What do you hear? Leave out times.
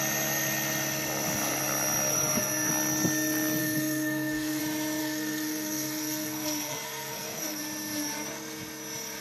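Align T-Rex 600 radio-controlled helicopter spooling up from rest.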